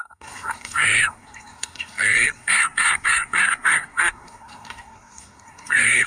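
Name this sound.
duckling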